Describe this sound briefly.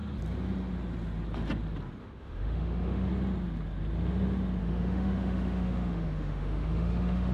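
A four-wheel-drive Mercedes W124 estate's engine: first the car drives past and fades away.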